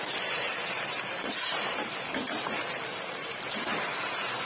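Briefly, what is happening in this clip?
Pork slices sizzling as they fry in oil in a stainless steel wok, the last of the marinade liquid cooking off.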